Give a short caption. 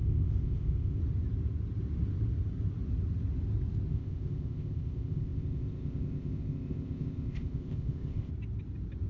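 Steady low rumble of an airliner's passenger cabin, with no change in level.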